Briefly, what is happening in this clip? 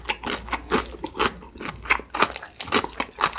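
Close-miked eating sounds: a person biting and tearing braised beef off a galbitang rib bone and chewing it, a dense irregular run of sharp, clicky mouth sounds.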